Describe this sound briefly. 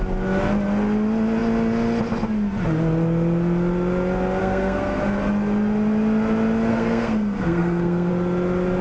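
Lotus Elise Cup R S3's engine heard from inside the cockpit at racing speed.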